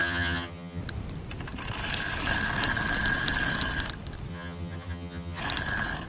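Spinning reel on a feeder rod being cranked, its gears whirring with rapid fine clicks, in three spurts with short pauses: a hooked fish being reeled in.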